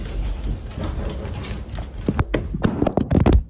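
Low steady room rumble, then a quick run of about eight sharp taps and knocks in the last second and a half.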